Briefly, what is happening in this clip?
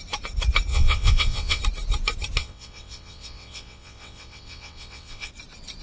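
Knife blade scraping along a thin bamboo pole in rapid short strokes, shaving it down. There are two spells of scraping.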